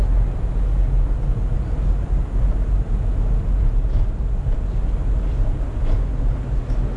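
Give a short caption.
Steady wind noise on the microphone from riding a bicycle, a low rumble with road noise underneath.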